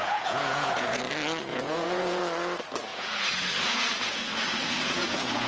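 Subaru Impreza WRC rally car's turbocharged flat-four engine revving hard under acceleration, its pitch climbing, falling away sharply about halfway through, then climbing again.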